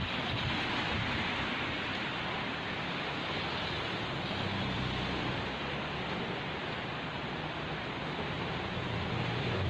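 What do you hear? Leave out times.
Heavy rain pouring steadily onto a street and pavement, a dense even hiss.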